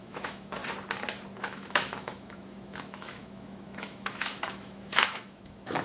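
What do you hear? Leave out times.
Hands rummaging in a cardboard shipping box: irregular crinkling, rustling and tapping of cardboard and paper, over a steady low hum.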